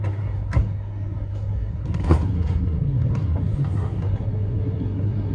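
Clear plastic cake container handled and opened on a kitchen counter: a few sharp plastic clicks and knocks as the lid comes off, over a steady low hum.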